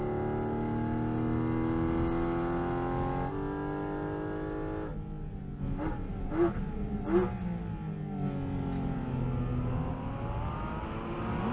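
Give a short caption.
Porsche 718 Cayman GT4 RS's naturally aspirated flat-six revving hard on track. Its pitch climbs and drops back again and again as it accelerates and changes gear.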